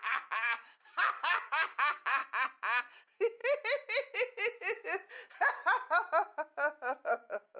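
A person laughing hard in a long run of quick, high-pitched ha-ha bursts, about five a second, catching breath briefly about three seconds in before carrying on.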